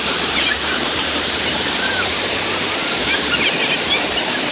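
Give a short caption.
Waterfall pouring down a rock face into churning white water: a steady, dense rush.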